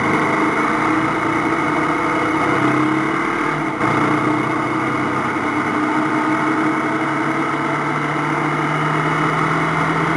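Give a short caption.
AKT TT 250 Adventour motorcycle engine running under way in traffic. Its note climbs.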